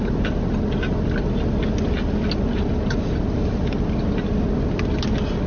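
Steady low hum inside a car cabin, with soft chewing and small scattered clicks of food containers and a plastic spoon being handled.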